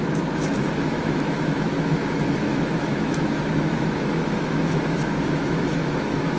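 Steady low hum with a faint hiss, with a few faint ticks, the even background noise of a small room.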